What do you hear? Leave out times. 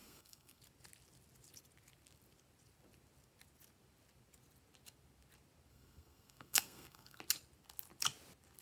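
Glossy slime being squished and poked by fingers, giving sharp, sticky clicks and pops in irregular clusters with quiet stretches between.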